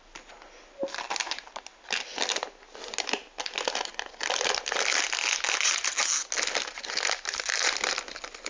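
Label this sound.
foil bag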